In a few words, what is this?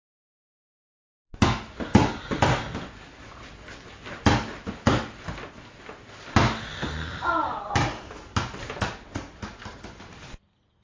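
ball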